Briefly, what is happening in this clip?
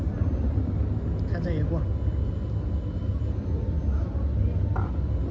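A long-handled steel shovel scraping and turning a huge load of stewed cabbage and pork in a wok 1.5 metres across, with scattered short scrapes and clinks over a steady low rumble.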